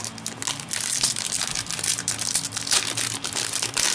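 Foil booster-pack wrapper of a Yu-Gi-Oh card pack crinkling and crackling as it is handled and torn open by hand. The crackles come thick and fast from about half a second in.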